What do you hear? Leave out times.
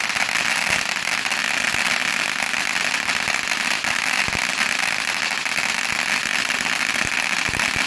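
A ground firework fountain burning: a steady hiss of spraying sparks, dotted with small crackles.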